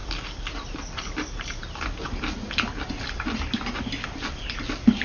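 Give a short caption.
Close-up eating sounds: chewing and lip smacking, with wet clicks of fingers mixing rice and curry on a steel plate.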